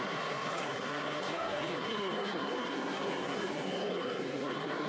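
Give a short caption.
Radio-controlled scale model forklift running.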